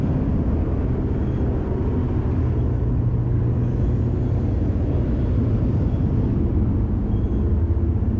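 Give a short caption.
Hrubetz Hurricane spinning ride running at speed, heard from a seat in one of its cars: a loud, steady rumble.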